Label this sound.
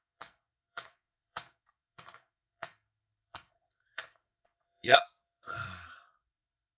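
clicking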